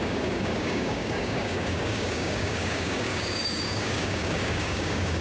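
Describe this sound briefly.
Freight cars rolling past at close range: a steady rumble of steel wheels on rail with clickety-clack over the rail joints.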